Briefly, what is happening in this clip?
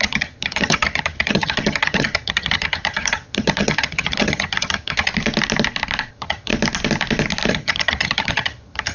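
Typing on a KBD67 Lite mechanical keyboard fitted with YUNZII Milk linear switches, lubed from the factory.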